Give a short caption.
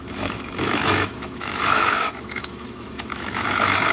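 Drill press running with a 1½-inch Forstner bit boring into the wooden decoy body. The motor's steady hum is broken by about five louder bursts of cutting noise as the bit bites into the wood.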